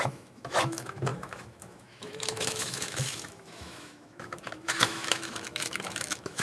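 Plastic wrap being torn and crinkled off a sealed Bowman Sterling trading-card box as it is opened by hand, with scattered clicks and taps from handling the box. A tearing hiss comes about two seconds in, and dense crinkling fills the last few seconds.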